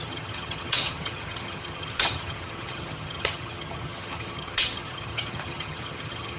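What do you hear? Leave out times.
Dry sticks being broken for kindling.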